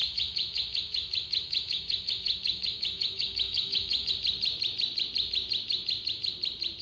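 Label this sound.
prinia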